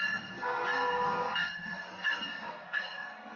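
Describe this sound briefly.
Loud horn blasts at a railroad grade crossing.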